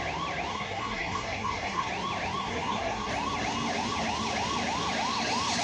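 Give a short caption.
Fire engine siren sounding a rapid yelp.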